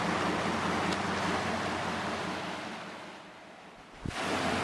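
Rushing water of a rocky, snow-lined creek: a steady loud hiss over a low steady hum. It fades about three and a half seconds in and cuts back in suddenly a little later.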